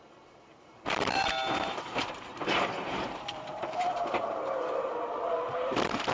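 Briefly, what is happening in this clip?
A car crash heard from inside the dashcam car.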